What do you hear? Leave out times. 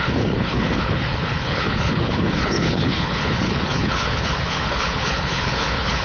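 Norfolk Southern GE AC44C6M diesel locomotive hauling a rock ballast train: engine running and wheels rolling on the rails, growing steadily louder as it draws near and passes.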